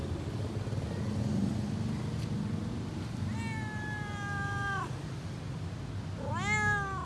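A street cat meowing twice: a long, slightly falling meow about three and a half seconds in, then a louder, shorter meow that rises and falls near the end, over a low steady background rumble.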